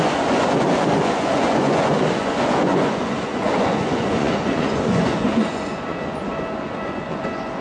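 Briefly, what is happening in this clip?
A train passing close by.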